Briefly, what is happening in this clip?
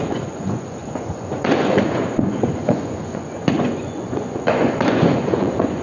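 Aerial firework rockets going off in a dense, continuous run of bangs and crackling.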